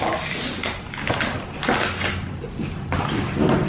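Cardboard granola-bar boxes being picked up and handled on a wooden table: a run of rustling scrapes and sharp knocks, with a bite of chewy granola bar being chewed.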